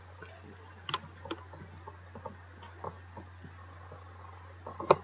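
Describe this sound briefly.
Computer keyboard and mouse clicks.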